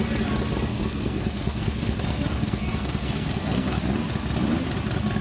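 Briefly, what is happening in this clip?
Custom dune buggy's engine idling as the buggy creeps along at walking pace, a steady low engine sound with a fast, even pulse.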